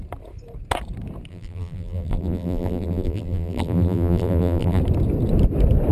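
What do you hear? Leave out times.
Mountain bike rolling over a dirt trail: uneven tyre rumble with rattles and knocks from the bike and its camera boom mount.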